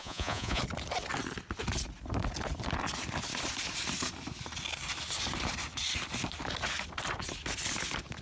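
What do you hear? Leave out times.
Paper documents and clear plastic binder sleeves rustling and crinkling as papers are handled and slid into a sheet protector, with many sharp crackles throughout.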